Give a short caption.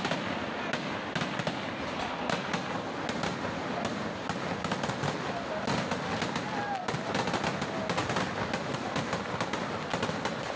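Fireworks display.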